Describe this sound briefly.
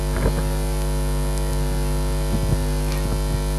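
Steady electrical mains hum with a stack of even overtones, coming through the church's microphone and loudspeaker system.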